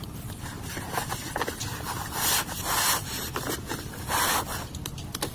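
Thin flexible plastic irrigation pipe (4-inch lay-flat type) being handled and dragged on sand: crinkly rustling and scraping in a few short bursts around the middle, with small ticks in between.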